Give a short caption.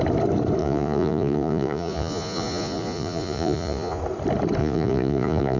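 A scuba diver breathing through a regulator underwater.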